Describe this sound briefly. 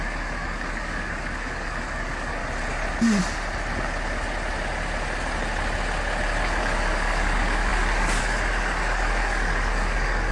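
IVECO 90-16 expedition truck's diesel engine running and growing steadily louder as the truck gets under way.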